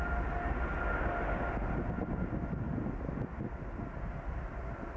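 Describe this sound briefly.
Jet Airways Boeing 777-300 twin-engine airliner at takeoff thrust on its takeoff roll: a heavy, steady jet-engine rumble.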